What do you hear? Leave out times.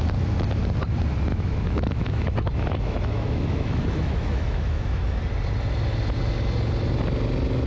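Motorcycle engine running while riding, its pitch rising and falling with the revs, under steady wind rush on the microphone.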